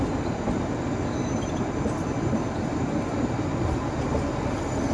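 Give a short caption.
Kalka–Shimla narrow-gauge passenger coaches running along the track: steady wheel-on-rail noise with clicks and a thin wheel squeal as the train takes the curves.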